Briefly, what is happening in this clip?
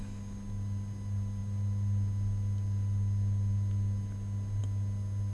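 Steady low electrical hum with faint thin high tones above it, unchanging throughout.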